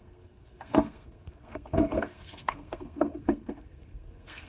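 Hollow plastic knocks and rattles of a Can-Am Ryker's factory air box being worked loose and pulled out of the engine bay: a sharp knock about a second in, then a run of clatters and light taps.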